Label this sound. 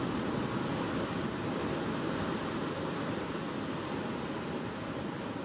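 ocean waves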